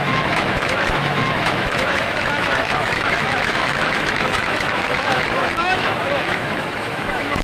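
A large crowd cheering and shouting, many voices at once, on an old newsreel soundtrack with clicks and crackle running through it.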